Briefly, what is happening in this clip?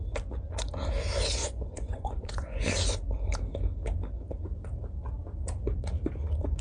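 Close-miked eating sounds: wet chewing, lip smacks and mouth clicks while eating pork curry and rice by hand.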